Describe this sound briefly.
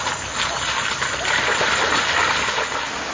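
Shallow stream water running over stones.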